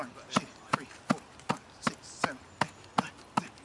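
A steady rhythm of sharp knocks or slaps, about two and a half a second, some louder than others.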